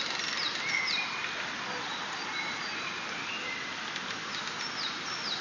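Songbirds singing in a spring forest: a repeated series of short high notes that each drop in pitch, a group at the start and another near the end, with a few lower whistled notes in between. Under them runs a steady hiss of wind in the leaves.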